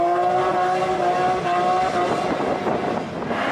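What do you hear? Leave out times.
BMW E36 drift car's engine revving up and down again and again as the car slides sideways, its tyres squealing throughout.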